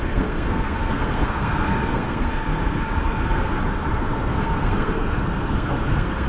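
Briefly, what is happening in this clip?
Honda XRE300's single-cylinder engine running at highway speed, under heavy wind rush on the helmet-mounted microphone.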